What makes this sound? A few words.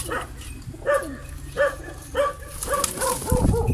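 dog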